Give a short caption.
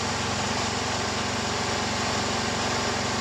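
John Deere GT262 garden tractor's engine running steadily while the tractor moves along pushing snow with its front blade.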